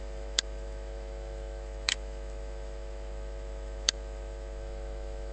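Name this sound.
computer mouse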